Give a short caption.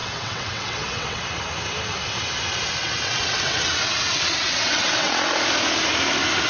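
Jet-turbine-powered radio-controlled scale Lama helicopter (Vario) in flight: a steady turbine whine mixed with rotor noise.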